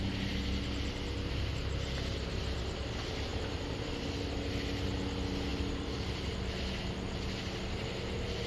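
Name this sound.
mechanical rumble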